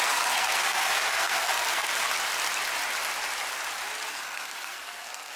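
Audience applause, a dense patter of clapping that fades out steadily to nothing.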